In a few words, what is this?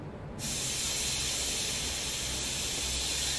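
spray robot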